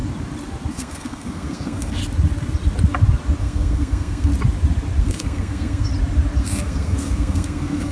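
Young water buffalo grazing: faint, irregular tearing and crunching as it crops and chews grass, over a low uneven rumble.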